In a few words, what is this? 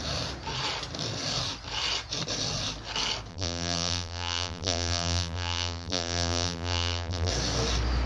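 chainsaw file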